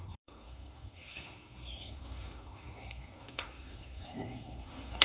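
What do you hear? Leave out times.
Outdoor background with scattered sharp clicks and taps, bunched in a few clusters, and occasional faint bird chirps.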